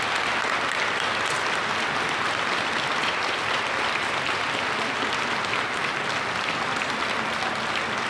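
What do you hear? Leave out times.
Sustained applause from a large audience, starting abruptly and holding steady.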